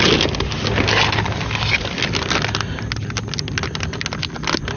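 A plastic bag of soft-plastic fishing lures crinkling and rustling as it is pulled out and handled, a steady run of small crackles and clicks.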